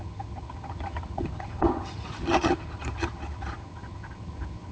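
Mitered pine boards and a bar clamp being handled on a workbench: a small tap, then one sharp wooden knock about two seconds in, followed by a brief rubbing scrape and a few light ticks.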